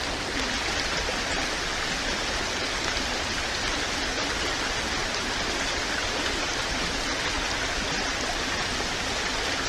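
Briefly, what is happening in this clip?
Heavy rain pouring down: a steady, even hiss with no letup.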